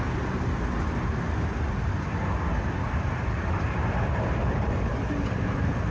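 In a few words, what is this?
traffic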